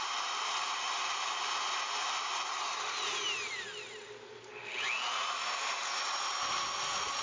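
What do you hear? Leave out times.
Milwaukee 4204-1 magnetic drill press motor starting with a rising whine and running steadily.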